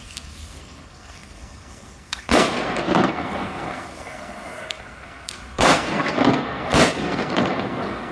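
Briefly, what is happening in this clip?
A hanging string of red firecrackers going off.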